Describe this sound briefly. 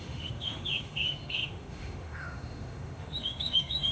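Northern mockingbird singing: a string of varied phrases, each a quick run of repeated notes, with pauses between them.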